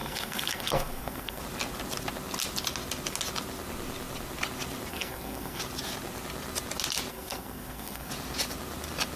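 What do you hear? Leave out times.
Plastic card sleeves crinkling as trading cards are handled and slid into them: scattered crackles and small clicks.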